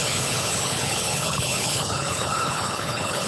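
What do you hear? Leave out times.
Steady running noise of metalworking factory machinery.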